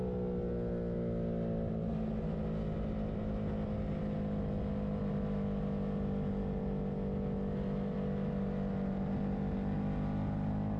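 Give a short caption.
Engine of a track-day vehicle heard onboard at lapping speed, held at high revs with a brief dip as if for a gear change.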